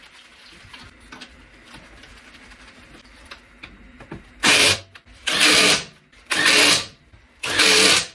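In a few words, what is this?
power tool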